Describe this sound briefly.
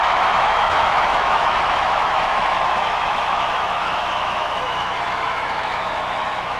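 Large concert audience cheering and shouting in a darkened amphitheatre while waiting for the band, a steady crowd roar that slowly fades.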